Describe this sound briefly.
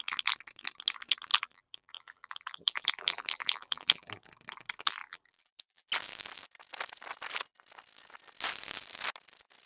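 Aerosol can of primer being shaken, its mixing ball rattling quickly.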